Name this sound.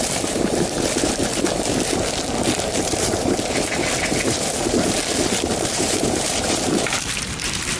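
water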